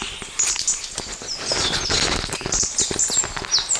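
A clip-on lavalier microphone being handled and taken off, with rustling, rubbing and small knocks right on the mic, loudest about two seconds in. Small birds chirp repeatedly in short high notes throughout.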